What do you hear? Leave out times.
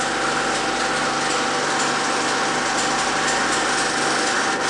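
Film projector running: a loud, steady mechanical whir with a constant whine, unchanging throughout.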